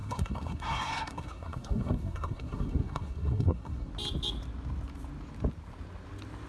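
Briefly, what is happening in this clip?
Car driving on a rough road, with a steady low rumble and scattered knocks and rattles.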